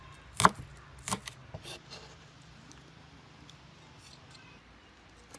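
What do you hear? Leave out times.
Knife chopping food on a cutting board in steady, regular strokes.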